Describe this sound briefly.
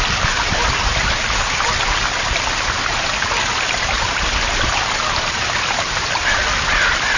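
Steady rush of running water with a low rumble underneath, and a bird calling in a few short series.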